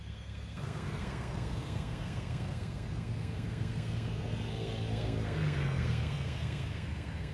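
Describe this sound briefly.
A motor vehicle engine running close by, its pitch rising and falling.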